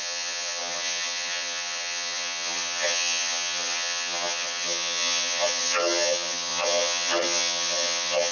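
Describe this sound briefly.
Food frying in a hot pan with a steady sizzle.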